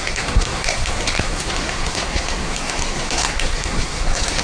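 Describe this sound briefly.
Thin clear plastic wrapping crinkling in short, irregular crackles as a small HEPA filter is unwrapped by hand.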